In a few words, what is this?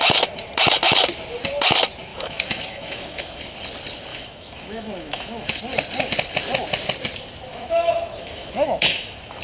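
airsoft gun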